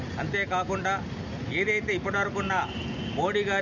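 A man speaking Telugu into reporters' microphones, in three stretches of talk with short pauses between them, over a steady background hum.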